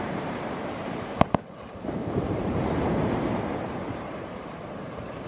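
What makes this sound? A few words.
ocean waves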